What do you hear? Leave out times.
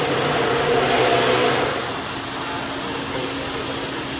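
Stainless-steel tabletop conveyor running: a steady hum from its DC gearmotor under an even rattle of the tabletop chain belt, with a few louder swells along the way.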